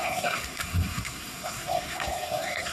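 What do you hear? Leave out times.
A black Labrador crunching and gnawing a frozen chicken wing, with sharp cracks now and then, while birds call around it.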